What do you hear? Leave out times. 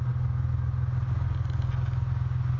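BMW Z3 M Coupe's straight-six engine idling steadily through an Akrapovic titanium exhaust with quad tailpipes, a deep, even exhaust note that does not rise or fall.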